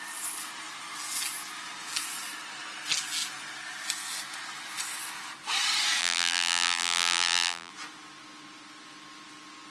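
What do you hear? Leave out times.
Automatic laser cleaning head ablating baked-on residue from a metal chocolate-mould base plate.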